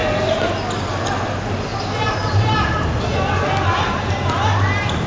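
Players' voices calling out on an outdoor football court, with a few sharp thuds of the ball striking the hard pitch, over a steady low hum.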